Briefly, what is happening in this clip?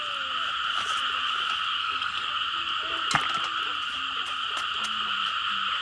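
A dense chorus of frogs calling together, a steady unbroken trilling drone.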